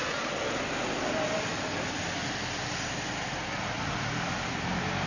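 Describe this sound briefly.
Road traffic noise of a bus and other vehicles on the road.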